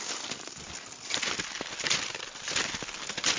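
Cross-country skis skating on a groomed snow trail: the scraping crunch of ski edges pushing off and the sharp clicks of pole plants, coming in an uneven rhythm of strokes.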